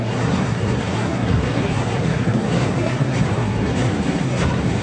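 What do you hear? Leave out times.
Freight train's gondola cars rolling past, steel wheels clattering over the rails in a steady clickety-clack.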